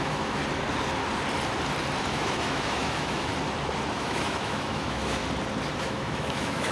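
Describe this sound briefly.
Steady outdoor harbour ambience: wind rumbling on the microphone.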